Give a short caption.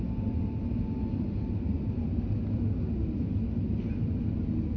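Steady low rumble of engine and airflow noise inside the cabin of an Airbus A380 on its descent.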